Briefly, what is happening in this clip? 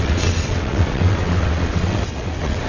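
Freight train cars rolling past close by, double-stack container well cars and refrigerated boxcars: a steady, loud rumble and rattle of steel wheels on the rails.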